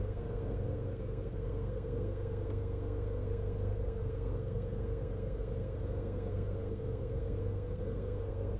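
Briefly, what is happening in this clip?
Vehicle engine idling, heard from inside the cab: a steady low rumble.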